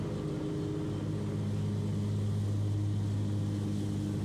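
Zero-turn lawn mower's engine running steadily while mowing: a constant loud drone with a strong low hum.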